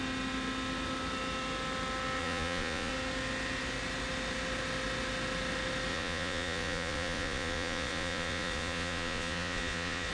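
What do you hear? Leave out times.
Miyano LM-11 four-spindle CNC lathe running: a steady machine hum with a strong low tone and fainter, higher steady whines.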